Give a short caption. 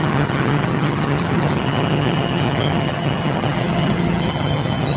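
Steady road traffic noise from vehicles running past on a busy city street.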